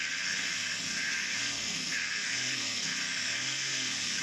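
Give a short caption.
Toyota 1HZ straight-six diesel engine running steadily.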